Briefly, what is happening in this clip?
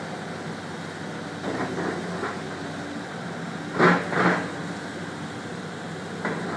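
Caterpillar hydraulic excavator's diesel engine running steadily.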